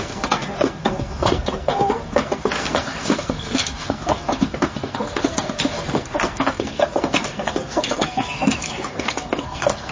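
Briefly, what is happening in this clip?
A flock of half-grown chickens pecking at feed on a hard floor: rapid, irregular taps of beaks, with some clucking among them.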